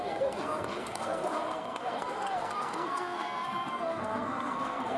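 Several voices calling and shouting over one another, with fencers' footsteps on the piste.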